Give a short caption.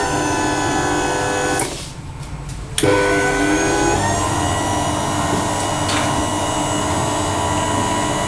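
Boss RD11 roller door opener's electric drive motor running during force setup.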